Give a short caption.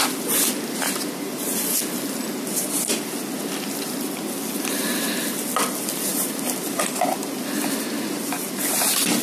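Plastic watch-repair magnifier headset being handled: scattered light clicks and taps of its plastic parts.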